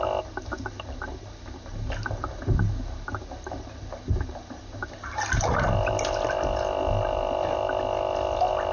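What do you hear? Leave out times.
Bath tap running into the tub with a steady pitched rush.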